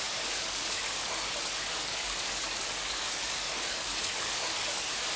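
Steady, even hiss of noise with no distinct events, like rain.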